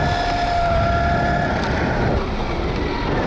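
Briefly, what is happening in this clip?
Traxxas Rustler 4x4 RC truck's brushless motor, run on a Castle Sidewinder 4 ESC and a 3S LiPo, whining up and down in pitch as the truck accelerates and slows, over a loud rush of tyre and wind noise at the onboard camera.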